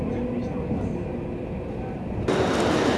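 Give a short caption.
Twilight Express sleeper train running on the rails, heard from inside the car: a steady low rumble with scattered clicks and knocks from the track.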